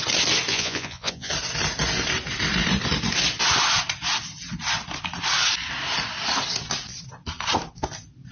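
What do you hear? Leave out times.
Cardboard shipping box and Kindle packaging being torn open and handled: tearing, scraping and crinkling of cardboard and paper.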